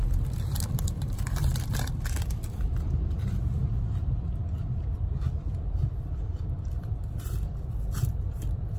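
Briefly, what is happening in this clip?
A low, steady rumble with scattered short scrapes and rustles of handling.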